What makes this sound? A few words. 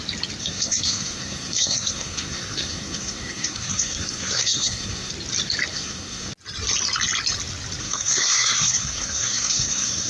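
lake ice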